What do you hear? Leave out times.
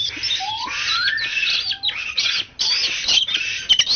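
Japanese macaques in a huddle calling.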